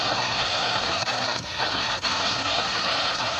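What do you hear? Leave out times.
Shortwave static from a QFX-J22U boombox's speaker: a steady hiss that dips briefly a few times. The radio is tuned to Radio Martí, whose broadcast is buried in the noise.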